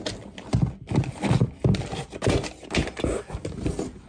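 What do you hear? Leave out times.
Cardboard shipping box and its packaging being handled: irregular rustling, scraping and knocks of cardboard and plastic-wrapped packs.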